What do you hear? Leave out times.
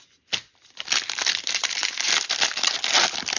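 Foil wrapper of a 2021 Bowman Draft trading card pack being torn open and crinkled. A few light clicks come first.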